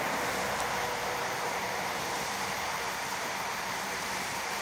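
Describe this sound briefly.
Battery-powered string trimmer cutting through tall, wet grass.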